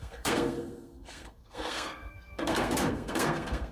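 Metal cabinet doors of a Blackstone griddle station are pushed shut: one sharp bang with a short metallic ring about half a second in, then a few more knocks and rattles of metal on metal.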